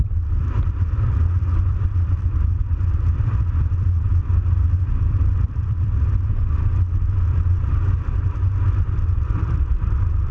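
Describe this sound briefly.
Wind buffeting the microphone of a bicycle-mounted action camera on a fast downhill run: a steady, heavy low rumble, with the hiss of tyres rolling on asphalt over it.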